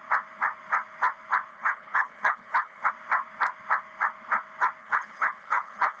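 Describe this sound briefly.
Steam-exhaust chuffs from a Doehler & Haass DCC sound decoder in an O gauge Terrier tank engine model, played through the model's small speaker as the locomotive runs.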